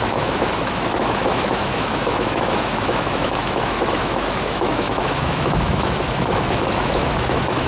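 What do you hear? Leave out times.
Steady rain falling on wet brick pavers and garden leaves, with many individual drops ticking close by.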